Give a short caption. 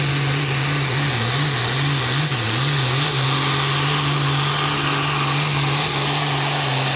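Diesel pulling tractors at full throttle, dragging the weight sled: a steady engine drone with a high turbo whistle climbing through the pull.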